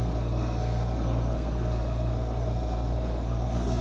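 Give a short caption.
Steady low hum from a running machine, with a few faint clicks and taps as metal model railroad track sections are handled.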